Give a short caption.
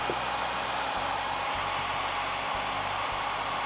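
Handheld hair dryer running steadily, blowing air over wet paint on a wooden box lid to dry it.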